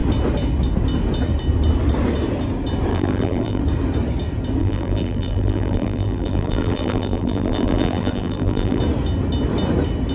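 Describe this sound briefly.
BNSF double-stack intermodal freight train rolling past close by.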